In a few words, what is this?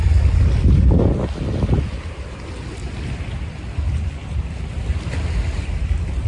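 wind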